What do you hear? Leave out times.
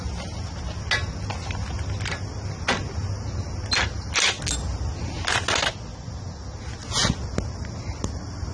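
Clicks, clinks and short knocks of hand tools and metal fittings being handled while a compression tester's hose is fitted to a riding mower engine.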